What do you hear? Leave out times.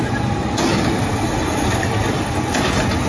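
Garbage truck's diesel engine running and revving as it works, with several loud sharp bangs spread through.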